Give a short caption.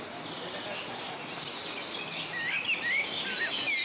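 Several songbirds singing at once, a mix of quick chirps and fast trills, over a steady rush of running stream water.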